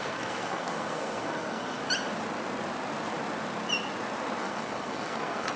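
Marker squeaking on a whiteboard while writing: a few short, high squeaks, spaced a second or two apart, over a faint steady room hiss.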